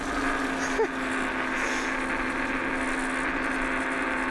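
iSinwheel GT2 electric scooter ridden at speed on a paved path: its 800 W motor whines steadily on one pitch over a rush of tyre and wind noise.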